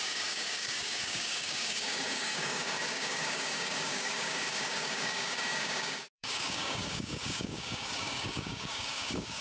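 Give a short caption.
Steam locomotives moving slowly, with a steady hiss of steam from open cylinder drain cocks.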